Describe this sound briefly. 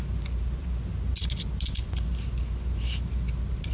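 Hard plastic RC truck chassis parts (shock tower and servo mount) clicking and scraping against each other and the metal chassis rails as they are handled and fitted, in scattered clusters of small clicks over a low steady hum.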